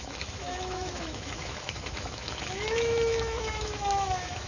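Beef and potato curry sizzling and simmering in an aluminium pot while a metal spatula stirs and scrapes through it. Two drawn-out, voice-like calls sound over it: a short one about half a second in and a longer, louder one from about three seconds in.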